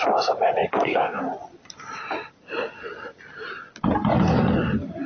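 Low whispering by a man, too soft for the words to be made out, with a slightly louder whispered stretch near the end.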